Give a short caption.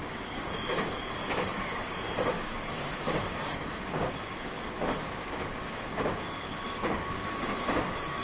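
Onboard running sound of a JR West 223 series 5000 electric train at speed.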